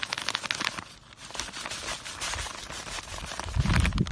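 Dry carp groundbait pouring out of a plastic bag into a bait tray: the bag crinkles and the crumbs rustle and crackle. A low bump near the end.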